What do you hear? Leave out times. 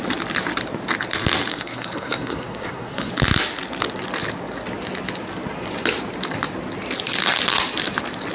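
A delivery parcel being unpacked by hand: packaging crinkling and rustling, with several sharp, louder tearing sounds spaced irregularly.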